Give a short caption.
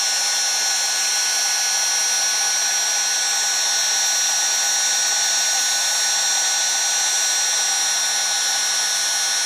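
Electric heat gun running steadily: a constant rush of blown air with a fixed high whine, heating the aluminium crankcase so it expands enough to take the crankshaft bearing.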